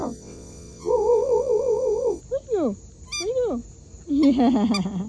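Rubber squeaky toy bone squeaking again and again as a Yorkshire terrier puppy chews it, in short squeaks that rise and fall in pitch. About a second in comes one long warbling squeak, and near the end a quick rattling run of squeaks.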